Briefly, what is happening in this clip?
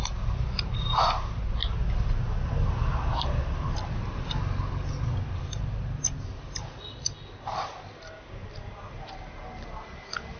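Close-up chewing of grilled pork intestines, with many small wet mouth clicks and smacks throughout.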